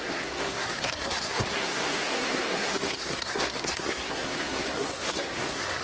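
Sea waves washing and splashing over shoreline rocks, a steady rushing hiss broken by irregular splashes.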